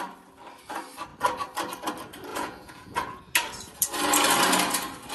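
Tin snips cutting square sheet-metal downspout: a run of short clicking snips, then a longer, louder crunching cut about three and a half seconds in.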